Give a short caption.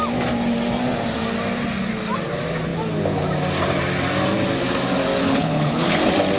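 Several stock-car engines running hard, their pitch climbing and dropping over and over as the cars accelerate and slow around the track.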